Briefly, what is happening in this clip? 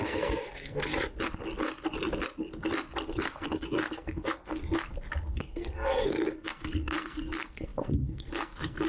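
Close-miked eating: wet chewing and slurping of spoonfuls of doenjang stew broth with rice, with a few louder slurps.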